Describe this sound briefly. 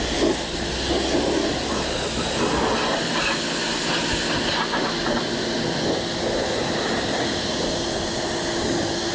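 Pressure washer running steadily, its wand spraying a jet of water against a mower's wheels and deck.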